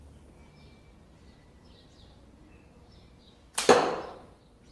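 Slingbow rifle shooting an arrow into a foam block target about four seconds in: one sharp double crack, as the bands are released and the arrow hits, that fades within half a second. Small birds chirp faintly in the background.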